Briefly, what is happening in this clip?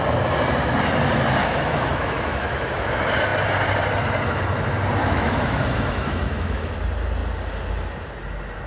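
Inbound passenger train approaching and passing on the main line.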